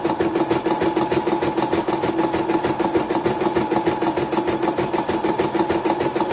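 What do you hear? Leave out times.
YOKO portable computerized embroidery machine stitching out a design: a steady, fast run of needle strokes with an even pitch that does not change.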